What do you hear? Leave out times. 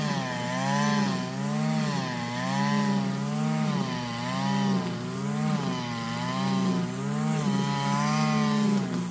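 Petrol string trimmer (whipper snipper) running at high throttle, cutting thick long grass.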